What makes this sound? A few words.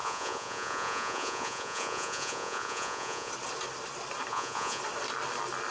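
hiss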